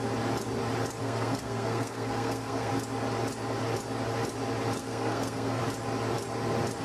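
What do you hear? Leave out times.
PT 230 envelope glue and strip-tape applying machine running steadily.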